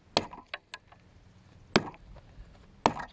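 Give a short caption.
Hand-forged single-bit axe chopping into a log.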